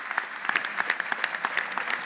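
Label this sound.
applause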